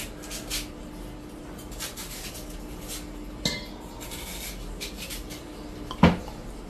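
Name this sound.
knife and bowl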